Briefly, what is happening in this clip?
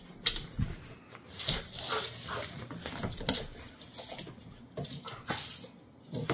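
A large dog and a small dog play-wrestling on a laminate floor: irregular scuffling, with claws and paws clicking and pattering on the boards and bodies shuffling on a blanket.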